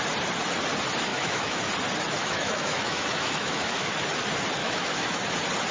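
Steady rushing of a swollen, fast-flowing river in flash flood, an even noise without breaks.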